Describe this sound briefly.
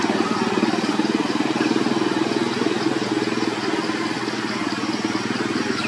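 A motor engine idling steadily, with a fast, even pulsing hum.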